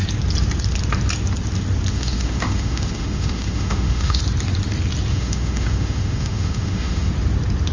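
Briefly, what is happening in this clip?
Tilapia fillets shallow-frying skin-side down in smoking-hot oil in a pan.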